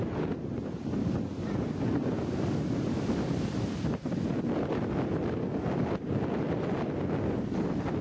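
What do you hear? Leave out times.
Wind buffeting the microphone: a steady low rumbling noise that holds at much the same level throughout.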